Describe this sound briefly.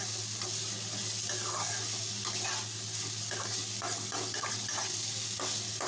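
Chopped onions sizzling in hot oil in a non-stick kadhai, with a steel spatula scraping and tapping the pan as they are stirred.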